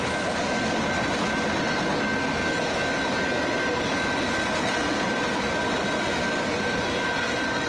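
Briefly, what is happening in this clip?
Freight train of autorack cars passing close at speed: a loud, steady rush of wheels on rail, with steady high tones running through it.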